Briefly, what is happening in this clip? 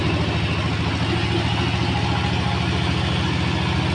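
Homemade bandsaw sawmill running steadily: the drive's even mechanical drone, with the blade ripping a weru log into boards.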